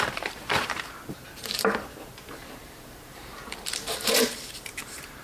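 Plastic packaging rustling and clicking as a mochi is unpacked, then a kitchen knife cutting the mochi on a wooden cutting board, with short sharp knocks of the blade on the board, the loudest about one and a half seconds in and more around four seconds in.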